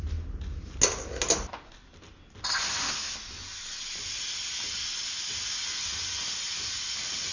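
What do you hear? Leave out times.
Vacuum pump hose sucking residual oil and air out of a motorcycle fork tube.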